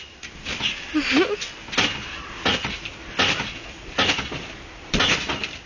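A person bouncing on a backyard trampoline: a landing on the mat and springs repeats about every three quarters of a second.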